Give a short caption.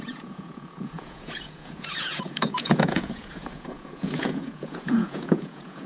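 Water splashing and sloshing around a plastic fishing kayak while a hooked fish is played on a spinning rod.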